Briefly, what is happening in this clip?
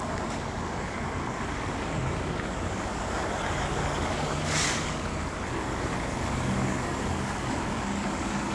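Diesel semi tractor engine running steadily at low speed while maneuvering.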